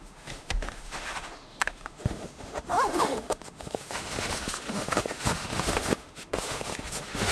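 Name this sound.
camera bag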